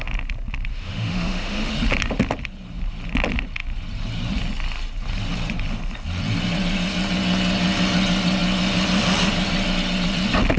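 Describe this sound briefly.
Demolition derby car's engine heard from inside the stripped cab, revving up and down with the throttle, with sharp bangs and clatter from the car's body as it takes jolts.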